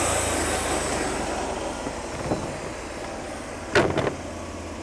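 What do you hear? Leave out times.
Engine-driven Wood-Mizer bandsaw sawmill cutting through a log: a steady, loud mix of engine and band blade hiss.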